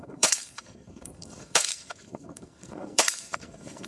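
Four pistol shots from a Glock 34, spaced about a second and a quarter apart.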